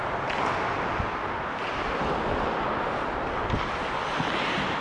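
Steady rushing wind noise on a skating ice hockey player's camera microphone, with a few faint knocks on the ice.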